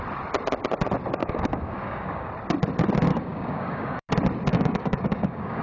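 Aerial firework shells bursting overhead in quick succession: a dense run of sharp bangs over a steady rumble, with the sound dropping out for an instant about three and a half seconds in.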